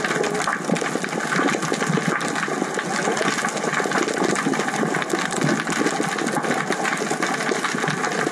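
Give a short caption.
Steady dense crackling and clicking heard underwater, from small rocks rolling across the sea floor in the current and tide.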